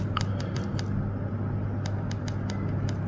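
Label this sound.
button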